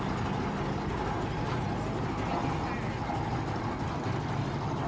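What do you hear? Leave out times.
Antique Avery steel-wheeled tractor's engine running steadily.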